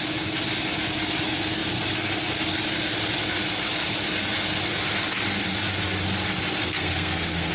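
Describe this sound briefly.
Gravity-feed air spray gun hissing steadily as it sprays paint onto a van's bodywork, over a steady low hum, with a few light clicks.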